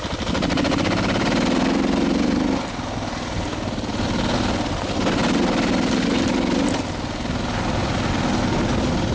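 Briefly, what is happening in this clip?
Suzuki DR650's single-cylinder engine running under way on a dirt road.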